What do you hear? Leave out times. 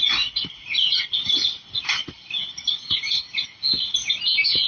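Recorded birdsong played from a bird video through the monitor's speaker.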